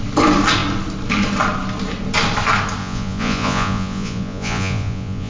Ostrau Stasi Alternate Command Center
Stasi, bunker, abandoned, DDR, orchard, ruin, Background Listening Post